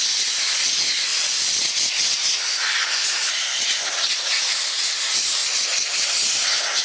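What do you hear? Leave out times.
Compressed air hissing steadily from a blow-gun nozzle, blasting loose dirt out of a 1938 Remington Rand manual typewriter's mechanism.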